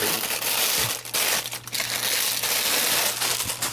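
Thin plastic bag crinkling and rustling in the hands as a rifle scope is pulled out of it, noisy and uneven, easing off near the end.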